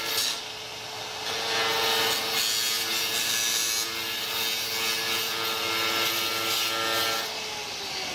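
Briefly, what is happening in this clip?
Angle grinder running at a reduced speed, its ceramic-tile blade grinding through a sheet of glass mosaic tiles and into the plywood beneath.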